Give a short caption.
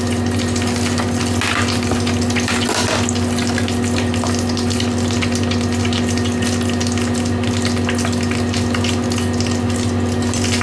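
Pork belly frying in a stainless steel pan of reused oil.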